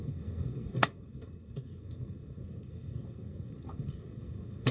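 Scattered sharp clicks and knocks, one loud one about half a second in and a small cluster near the end, over a steady low rumble.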